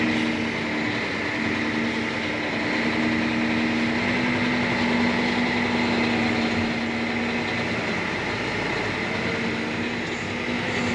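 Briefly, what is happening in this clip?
John Deere tractor engine heard from inside the cab, working under heavy load as it pulls a disc stuck in mud out on a chain.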